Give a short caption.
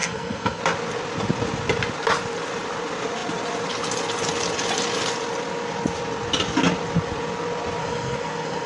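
Wooden spatula stirring, knocking and scraping against a stainless steel pot of thick sauce, over the steady hum of an induction cooktop's fan.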